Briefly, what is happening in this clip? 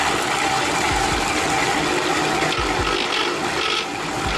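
Electric blender running, grinding raw chicken breast with boiled potato and spices into a paste.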